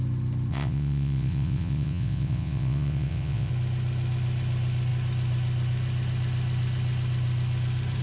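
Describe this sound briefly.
Subaru WRX STI's turbocharged flat-four boxer engine idling steadily with the hood open, hot from a drive.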